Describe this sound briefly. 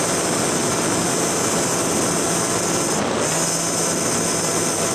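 Small aircraft in flight heard from its onboard camera: the motor and propeller running at a steady pitch over a constant rush of wind.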